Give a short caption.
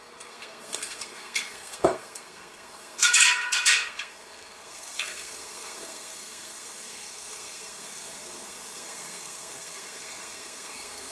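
Metal clinks and rattles as a bicycle wheel is handled and a wheel alignment gauge is set against its rim, in several short clusters, some with a brief metallic ring.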